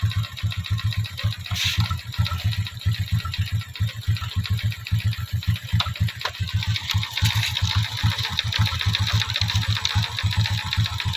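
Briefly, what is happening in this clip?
Small engine idling steadily, a rapid even putter of firing pulses.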